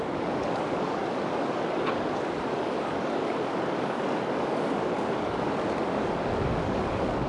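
Steady rushing of flowing water from a creek, easing off near the end, where a few faint sharp clicks begin.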